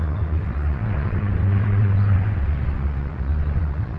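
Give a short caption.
Outdoor ambience: wind rumbling on the microphone with a faint, steady low engine hum.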